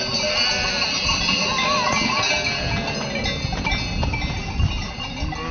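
A flock of sheep bleating, a few wavering calls standing out over the general noise of the flock.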